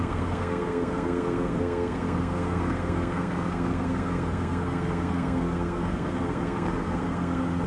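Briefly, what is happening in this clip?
Light single-engine propeller plane's piston engine and propeller running steadily at takeoff power during the climb-out.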